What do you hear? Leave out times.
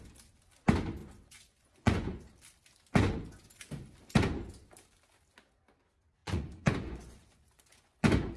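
Sledgehammer blows on a bulletproof glass door panel: heavy thuds with a glassy crackle as the glass cracks further but holds.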